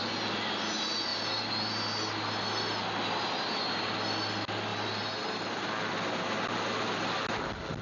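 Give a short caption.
Coast Guard helicopter running on the ground with its rotor turning: a loud, steady turbine rush with a thin high whine.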